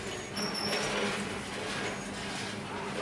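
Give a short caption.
Chips weighing and packaging machine running, with potato chips rattling and rustling as they drop through the hopper and funnel into bags.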